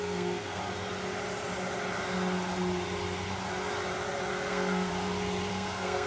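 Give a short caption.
Riccar Vibrance Classic upright vacuum cleaner running on carpet: a steady motor hum with a rushing airflow noise that swells and eases as it is pushed back and forth.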